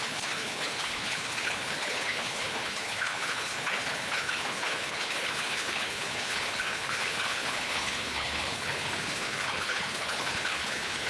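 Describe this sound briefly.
Hailstorm: a steady, heavy downpour of rain and hail pattering on the ground and surfaces.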